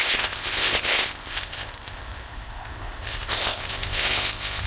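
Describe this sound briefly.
Clear plastic garment bags crinkling and rustling in several bursts as packaged T-shirts are handled.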